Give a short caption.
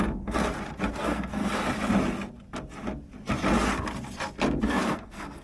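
Plastic battery box being slid and scraped across the canopy floor, in several rough scraping bursts as it is shuffled into position.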